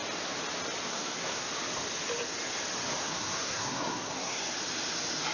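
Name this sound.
rowing machine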